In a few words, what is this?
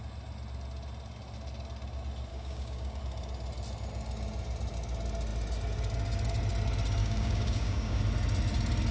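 diesel locomotive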